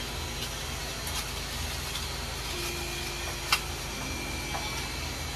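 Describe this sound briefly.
A steady low mechanical hum of a running engine.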